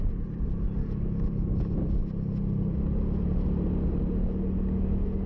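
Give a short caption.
Motorcycle engine running at a steady cruise, heard from the rider's seat over a low rumble of road and wind.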